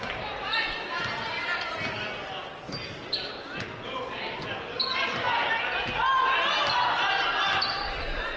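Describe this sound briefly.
Basketball bouncing on a hardwood gym floor, with players' and spectators' voices echoing in the gym.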